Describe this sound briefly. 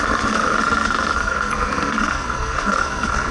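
Kawasaki KDX220 two-stroke single-cylinder dirt bike engine revving up and down over and over while riding a rough trail, its pitch rising and falling with each twist of the throttle and gear change.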